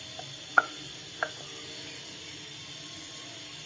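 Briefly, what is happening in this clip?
A few short, sharp clinks of a glass bowl knocking against the rim of a clay handi as raw minced beef is tipped in.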